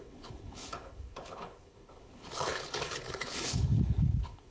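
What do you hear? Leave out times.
Small clicks and light rustling of brass cartridge cases and bullets being handled at a turret reloading press.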